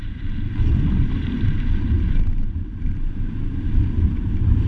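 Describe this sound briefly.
Pickup truck driving along a sandy dirt track: steady engine and tyre noise over a heavy low rumble.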